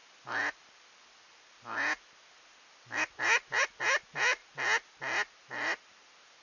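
Duck quacking: three single quacks about a second apart, then a quick run of seven quacks.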